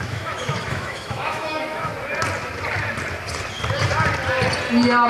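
Game sound from a floorball match in a sports hall: faint players' voices and light clicks of sticks and the plastic ball. Commentary speech begins near the end.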